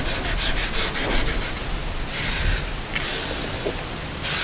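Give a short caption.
Fingertips rubbing chalk pastel into paper.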